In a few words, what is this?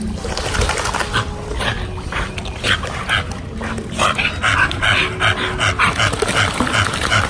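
dog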